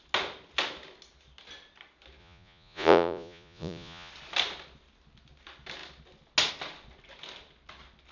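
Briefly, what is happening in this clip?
Thin chestnut-wood basket splints clattering and knocking against each other and the floor as they are sorted and picked up by hand.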